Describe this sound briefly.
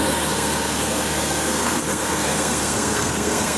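Steady hiss of steam from Bulleid West Country class steam locomotive 34027 Taw Valley, with a low, even hum underneath and no exhaust beat.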